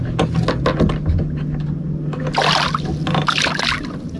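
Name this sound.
water splash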